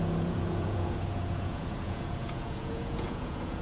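Steady, low car-cabin rumble from the engine and running gear, with a faint low hum that fades away in the first second and a half and two faint ticks in the middle.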